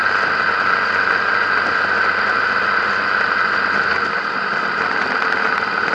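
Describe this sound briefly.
Harley-Davidson motorcycle riding at road speed, heard from an action camera mounted on the bike: a steady mix of engine and wind noise.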